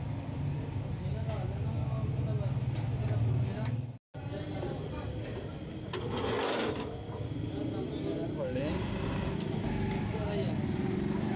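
Repair-shop background: a steady low hum with voices behind it, broken by a sudden cut, then the same kind of busy background with one short loud burst of noise about six and a half seconds in.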